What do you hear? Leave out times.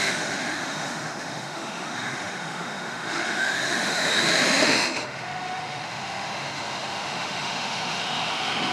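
1/8-scale Absima CR1.8 RC crawler driving over loose gravel: its electric drivetrain runs while the tyres crunch stones.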